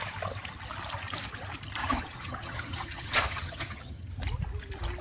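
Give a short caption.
River water trickling and splashing as men wade and haul a fishing net through shallow water thick with water hyacinth.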